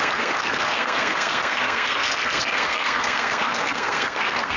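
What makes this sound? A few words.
applause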